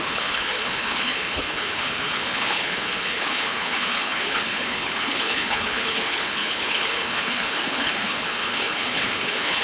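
Roborock S5 robot vacuum running while it cleans: the steady whir of its suction fan and brushes, with a faint high whine.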